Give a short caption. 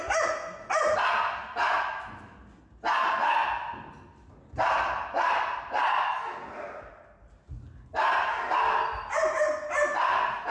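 Dogs barking in a shelter kennel room, in runs of quick barks separated by short pauses, echoing off the hard kennel walls and metal cages.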